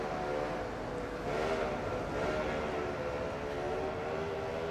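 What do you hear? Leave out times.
1970 Kawasaki 650-W1SA's parallel-twin engine running, with its pitch rising and falling repeatedly as it is revved.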